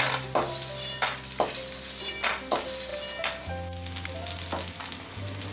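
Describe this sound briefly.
Gond (edible gum) frying in hot ghee in an aluminium kadai, sizzling and crackling with many sharp pops as the pieces puff up, while a spatula stirs and scrapes the pan.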